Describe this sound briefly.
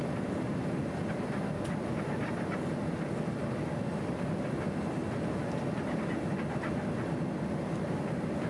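Steady cabin roar of a Boeing 787-9 in flight, heard from a window seat beside the engine: engine noise and rushing air.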